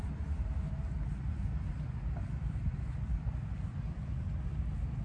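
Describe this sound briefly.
Wind buffeting a handheld camera's microphone outdoors: a steady, uneven low rumble.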